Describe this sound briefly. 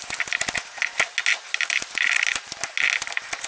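A Stanley knife blade whittling a block of wood: runs of quick, irregular scraping cuts with a dry crackle as shavings come off, broken by short pauses.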